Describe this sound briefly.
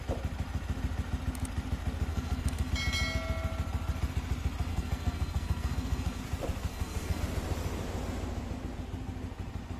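Yamaha WR 155's single-cylinder engine idling steadily, run after a thermostat replacement to bleed air from the cooling system.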